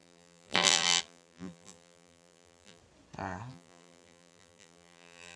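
Metal coins clattering together in one short burst about half a second in, followed by a few single light clicks.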